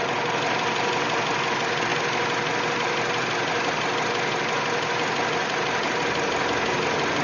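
2011 Dodge Avenger's 2.4-litre four-cylinder engine idling steadily, with cylinder 3's ignition coil removed and a test light plugged into its connector in its place.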